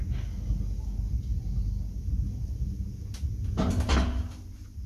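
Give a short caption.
Old ZREMB residential elevator car running in its shaft with a low rumble.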